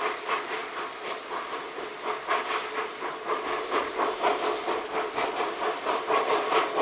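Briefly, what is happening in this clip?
Narrow-gauge steam locomotive working a train, with a rapid, even beat of exhaust chuffs and steam hiss. It grows steadily louder as the engine approaches.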